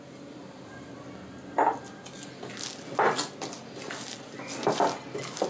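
Sticky dough being kneaded by hand in a cut-glass bowl, the glass bowl knocking sharply several times; the loudest knock comes about halfway through.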